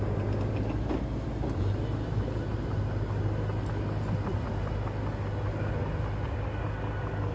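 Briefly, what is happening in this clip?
Heavy diesel earthmoving machinery running steadily.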